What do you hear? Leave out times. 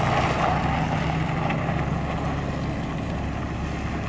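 GMC Sierra pickup running as it is driven slowly around a dirt lot, with a steady engine note and tyre noise.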